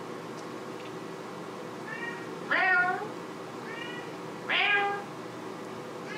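Meowing in two pairs about two seconds apart: each a short, soft meow followed by a louder, longer one that falls in pitch.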